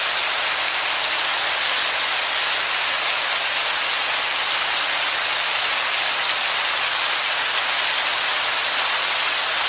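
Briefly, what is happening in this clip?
Heavy shower of falling water splashing onto wet rock: a dense, even hiss that holds steady throughout.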